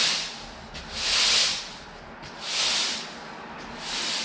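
Street sweeper's cylindrical main broom being rolled across a concrete floor, its bristles brushing the floor in four swishes about a second and a half apart.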